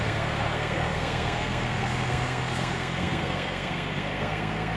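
Steady jet engine noise from a rear-engined regional jet moving along the runway: a low hum under an even rushing noise, with the hum's pitch shifting slightly partway through.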